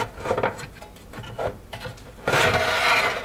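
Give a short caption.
Bench power supply's sheet-metal cover being worked loose and slid off its chassis: scattered short scrapes and knocks.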